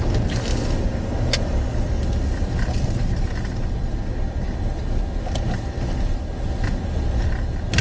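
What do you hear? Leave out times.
Inside a car while driving: a steady low rumble of road and engine noise, with occasional short, light clicks and rattles scattered through it.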